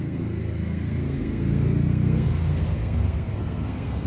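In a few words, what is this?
traffic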